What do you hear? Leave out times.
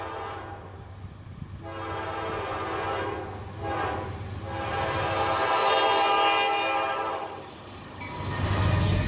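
Norfolk Southern freight train's air horn sounding three blasts, the last the longest, as it approaches a grade crossing.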